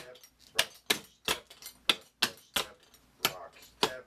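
Clogging shoes with metal taps striking a plywood board: a quick run of about ten sharp taps, some in close pairs, as the dancer works through double steps and a rock step.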